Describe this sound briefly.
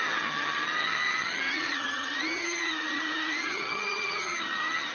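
Multirotor drone's electric motors and propellers whining steadily in flight.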